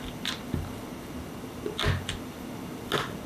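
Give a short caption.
A kitchen knife pressing down through a thin sheet of chocolate cookie dough onto parchment paper, scattered short taps and clicks as the blade meets the board.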